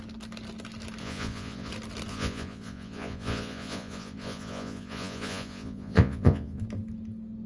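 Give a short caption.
Irregular crinkling and rustling, like something papery or plastic being handled, with scattered sharp clicks and taps over a steady low hum.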